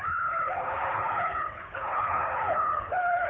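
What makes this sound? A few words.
wailing voices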